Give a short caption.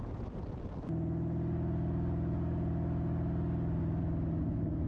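Wind rushing over a camera on the roof of a moving car.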